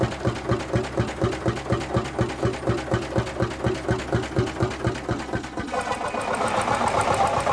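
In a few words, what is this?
engine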